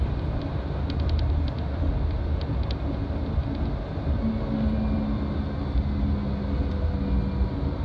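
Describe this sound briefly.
Flexity tram running on street track, heard from inside the cab: a steady rumble of wheels on rail. The traction motors' whine falls in pitch as the tram slows.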